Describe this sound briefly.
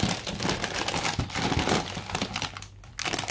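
Inflatable plastic air-column packaging crinkling and rustling as it is handled and opened.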